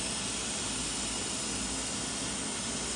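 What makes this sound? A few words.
CNC router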